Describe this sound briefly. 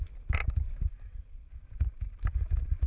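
Mountain bike rattling over rocky singletrack on a descent: irregular sharp knocks and clicks of the bike and tyres hitting rock, over a constant low rumble of wind and vibration on the bike-mounted camera.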